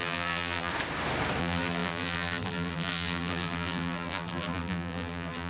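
Off-road 4x4 engines running as the vehicles drive across a muddy track, a steady low hum with swells of rushing noise and a few sharp clicks.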